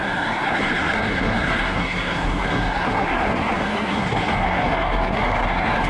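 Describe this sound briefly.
An electric mountain bike riding over packed snow: a steady rush of tyres on snow and wind on the microphone.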